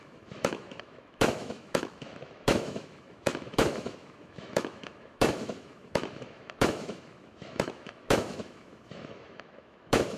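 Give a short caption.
A 16-shot, 30 mm calibre firework cake firing its shots in sequence.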